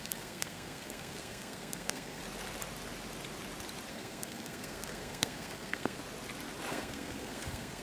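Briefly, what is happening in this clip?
Heavy snowfall: a faint, even hiss with scattered light ticks like rain pattering.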